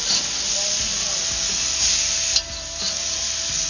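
Ground-beef hamburger patties sizzling on a hot gas-grill grate as they are flipped with a metal spatula. The sizzle swells for about half a second near the middle.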